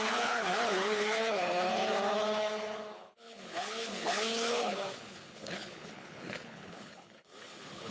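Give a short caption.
Small-displacement two-stroke dragster motorcycle engines revved hard, their pitch sweeping up and down over and over with a buzzy, chainsaw-like note, as for a burnout and launch. The sound comes in three stretches, each broken off abruptly.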